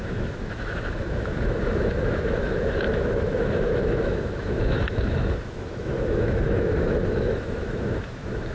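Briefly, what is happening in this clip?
Wind rumbling on the microphone.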